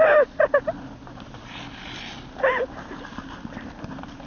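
A person's short, high-pitched vocal yelps: three in quick succession in the first second and one more about two and a half seconds in.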